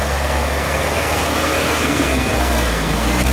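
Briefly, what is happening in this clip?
Modified UAZ-469 off-road vehicle's engine running under load as it drives through snow, the engine note rising and falling with the throttle.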